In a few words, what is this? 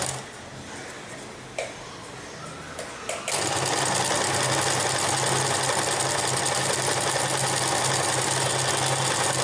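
sewing machine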